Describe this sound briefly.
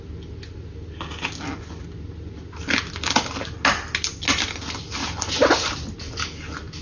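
Utility knife slitting packing tape on a cardboard box.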